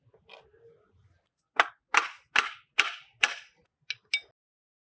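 A series of sharp strikes: five loud ones in quick, even succession, about two or three a second, each trailing off briefly, then two lighter ones just after.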